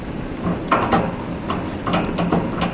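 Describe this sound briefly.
A hamster gnawing a hard, dry sushka.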